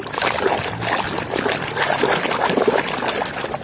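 A plastic toy car being scrubbed by hand in a tub of muddy, soapy water: irregular sloshing and splashing, quieter near the end.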